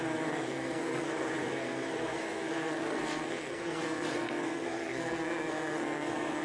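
Steady hum of a Carnica honeybee colony inside the hive, a low drone centred near 300 Hz with faint overtones, dipping slightly near the end. It is the sound of a colony in its working state, almost all the bees busy processing sugar syrup into winter stores.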